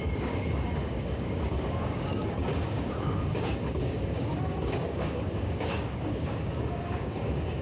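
Passenger train coaches rolling past, their wheels clacking over the rail joints in a recurring rhythm under a steady rumble.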